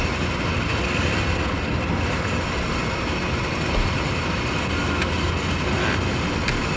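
Steady hum of heavy road traffic with trucks and cars, with a single sharp click about six and a half seconds in.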